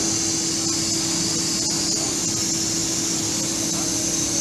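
Serkon MC50 automatic CNC fabric cutter running as its head travels and cuts through a plastic-covered fabric lay. It makes a steady hiss with an even hum under it, the sound of the vacuum table holding the lay down and the cutting head at work.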